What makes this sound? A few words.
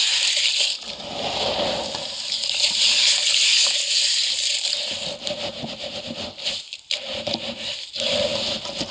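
wet concrete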